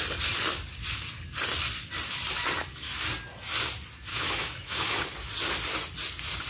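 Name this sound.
broom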